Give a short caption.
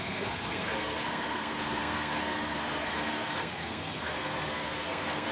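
Industrial flatlock sewing machine running at high speed while stitching a T-shirt's bottom hem.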